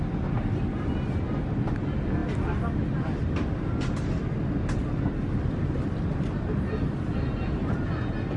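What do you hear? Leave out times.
Steady rushing air-conditioning noise inside the cabin of an Airbus A350 during boarding.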